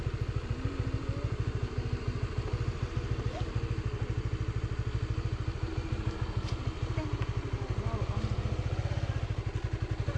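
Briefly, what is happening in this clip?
Motorcycle running at low road speed, heard from the rider's seat as a steady low rumble.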